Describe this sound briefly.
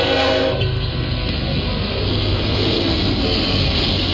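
Freight diesel locomotive's multi-note air horn sounding.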